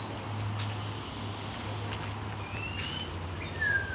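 Steady high-pitched drone of insects, with a few short whistled bird notes that rise in pitch and one louder falling whistle near the end.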